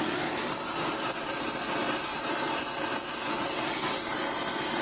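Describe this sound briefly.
Gas torch flame hissing steadily while it preheats an aluminium Harley-Davidson panhead cylinder head before welding.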